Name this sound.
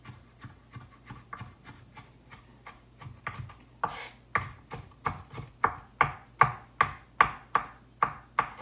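knife chopping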